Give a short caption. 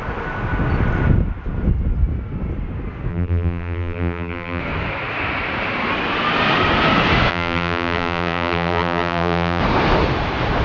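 Jet noise of a Boeing 787-8's Rolls-Royce Trent 1000 turbofans as it passes low on approach and touches down: a loud, continuous rush with a faint whine that glides in pitch, under gusty wind buffeting the microphone.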